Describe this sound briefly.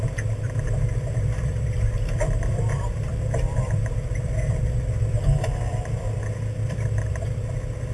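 Fishing boat's engine running steadily: a low drone with a steady hum above it.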